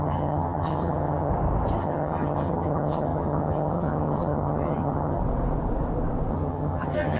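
Steady background murmur of indistinct voices and room noise, with no clear words, and a short stretch of clearer voice near the end.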